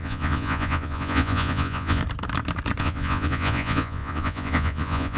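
Royal Kludge RK61 60% mechanical keyboard typed on rapidly and continuously: a dense stream of keystroke clacks with no pause. The keystrokes sound deep, probably because of where the microphone sits.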